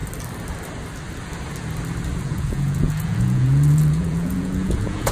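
Rain falling on wet pavement as a steady hiss. From about one and a half seconds in, a low vehicle engine hum swells and rises gently in pitch, then fades near the end.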